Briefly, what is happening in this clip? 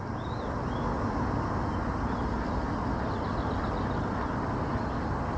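Steady outdoor background noise over open farmland.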